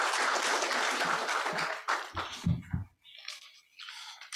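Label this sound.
applause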